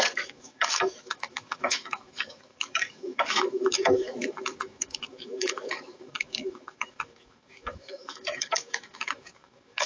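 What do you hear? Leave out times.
Monk parakeets cracking seeds with their beaks and pecking at a seed-filled feeder tray: irregular sharp clicks and crunches that come in clusters with short pauses.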